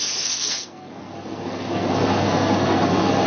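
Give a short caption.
Metal lathe running with a steady hum while turning a threaded part.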